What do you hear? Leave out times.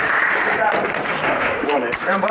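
Indistinct voices over a busy noisy background.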